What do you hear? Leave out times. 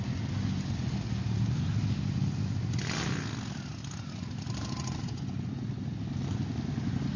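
A procession of motorcycles, mostly cruisers, rolling slowly past one after another, their engines making a steady low rumble.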